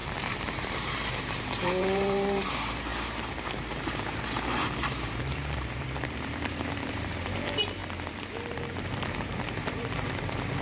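Steady hiss of rain falling, with a low engine rumble underneath. A short pitched tone sounds about two seconds in, and a sharp click comes past the middle.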